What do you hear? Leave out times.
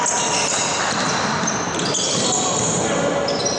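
Basketball game in a large echoing gym: a ball bouncing on the wooden court, sneakers squeaking, and players' shouts and voices throughout.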